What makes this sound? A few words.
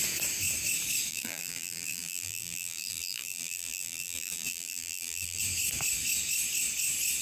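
cricket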